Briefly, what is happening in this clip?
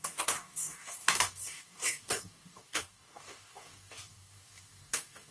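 A steel spoon scraping and knocking against a kadai as thick grated-carrot halwa is stirred, in quick, irregular strokes.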